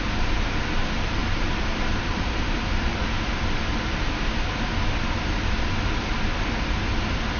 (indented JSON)
{
  "title": "Arboretum Ln, North York, ON, Canada - HVAC in the CTASC Vault",
  "date": "2019-10-21 11:43:00",
  "description": "Recorded in the storage vault of the Clara Thomas Archives and Special Collections in the basement of the Scott Library at York University. The only sound is the air ventilation system.",
  "latitude": "43.77",
  "longitude": "-79.51",
  "altitude": "208",
  "timezone": "America/Toronto"
}